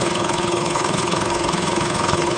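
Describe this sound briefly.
Steady hum and hiss with a couple of fixed tones and no train sounds in it: the background noise of a silent Super 8 film transfer.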